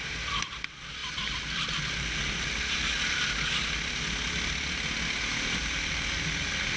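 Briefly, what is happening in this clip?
Kart engine running hard at racing revs, heard from the driver's seat.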